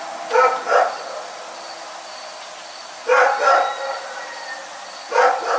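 A dog barking in pairs: three double barks, about two and a half seconds apart.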